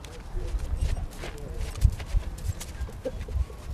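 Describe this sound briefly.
A horse's hooves thudding on the dirt footing of an arena as it walks past, with people talking in the background.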